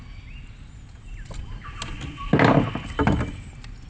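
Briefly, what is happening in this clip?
Clattering knocks and thumps in a small boat as a large fish is unhooked in a landing net.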